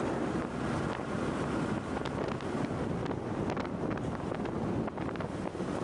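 Wind buffeting the microphone in uneven gusts, over the steady running noise of a vehicle driving along a paved road.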